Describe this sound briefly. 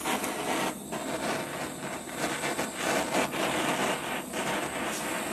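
Handheld gas torch burning with a steady rushing hiss as its flame heats a steel shrink-fit endmill holder.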